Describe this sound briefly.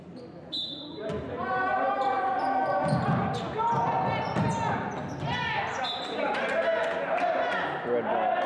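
A basketball bouncing on a hardwood gym floor during live play, against steady shouting and chatter from players and spectators in a large, echoing hall.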